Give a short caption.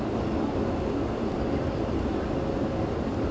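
Seoul Metro Line 2 subway train running, heard from inside the carriage: a steady rumble with a faint steady whine.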